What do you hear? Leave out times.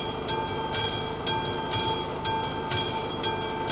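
Classic electric level-crossing bell on an AŽD 71 warning signal ringing continuously, struck in a fast, even rhythm of metallic strokes over a steady ringing tone. It is the crossing's active warning for an approaching train.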